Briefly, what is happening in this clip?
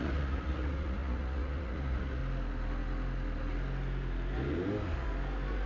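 BMW S1000RR's inline-four engine running at low speed.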